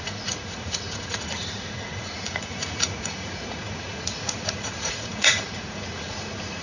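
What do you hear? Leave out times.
Knife blade scraping the scales off a small tamban (sardine) on a wooden cutting board: a scatter of light, scratchy clicks.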